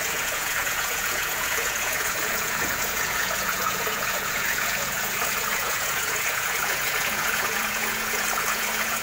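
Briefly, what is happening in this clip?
Steady trickle of water running into a small fish pond.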